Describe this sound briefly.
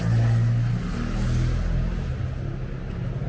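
A motor vehicle engine running close by on the street.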